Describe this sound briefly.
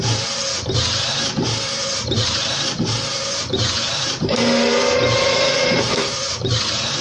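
Homemade direct-to-garment printer built from an Epson SureColor SC-P600 inkjet, printing: the print-head carriage shuttles back and forth with a steady, even rhythm of clicks.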